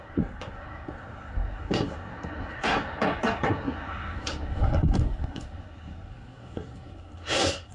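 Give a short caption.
Scattered light taps, clicks and a dull thump from cats pouncing on and batting a string wand toy on carpet.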